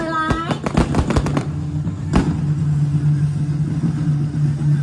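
Aerial fireworks going off: a rapid string of sharp bangs and crackles in the first second and a half, then single bangs about two seconds in and near the end, over a steady low hum.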